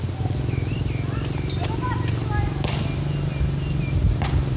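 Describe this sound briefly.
A basketball bouncing on an outdoor hard court.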